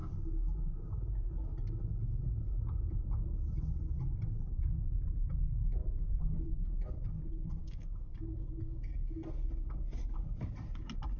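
Car driving slowly, heard from inside the cabin: a steady low rumble of road and engine noise, with frequent light clicks over it.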